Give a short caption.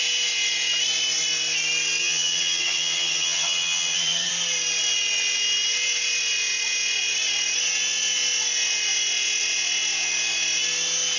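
Motor and rotors of a 9808 mini RC helicopter, a steady whine whose pitch wavers slightly as it hovers and manoeuvres.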